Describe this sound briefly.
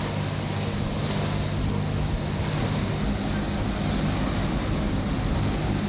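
Water rushing and splashing at the bow of a trawler under way through a choppy swell, with wind buffeting the microphone.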